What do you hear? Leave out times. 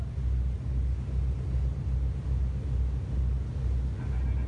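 A tug boat's diesel engines running under load, a loud, steady low throb that pulses evenly, heard on board.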